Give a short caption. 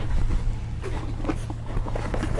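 Cardboard kit box being picked up and handled: irregular light taps, knocks and rustling of cardboard and paper.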